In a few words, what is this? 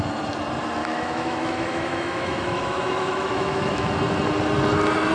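electric motorbike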